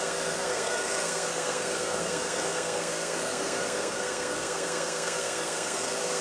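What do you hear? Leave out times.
Pressure washer running with a steady hum under the hiss of its water spray as a truck is rinsed. It cuts in abruptly and holds level.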